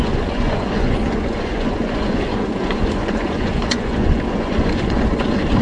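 Mountain bike ridden over a trail: steady wind buffeting the microphone over the rumble of the tyres and bike, with a few sharp rattles and clicks.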